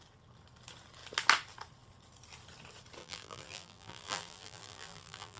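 Plastic Blu-ray case being handled and opened: crinkly plastic rustling with a few sharp clicks, the loudest about one and a half seconds in and others around three and four seconds in.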